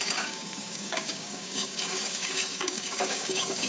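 Soya chunks, sliced onion and green chillies sizzling in hot oil in a pressure cooker, stirred with a spatula that scrapes and knocks against the metal pot in irregular strokes.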